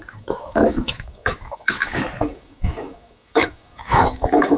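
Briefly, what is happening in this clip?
Children chewing mouthfuls of noodles: a string of irregular short clicks and smacks.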